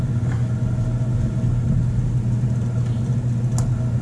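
A steady low mechanical hum, with a single sharp click a little under four seconds in.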